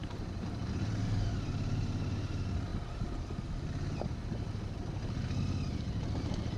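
Motorcycle engine running, with steady low noise throughout.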